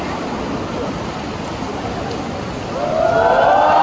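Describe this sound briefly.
Spectators cheering and shouting in high voices, in two bursts.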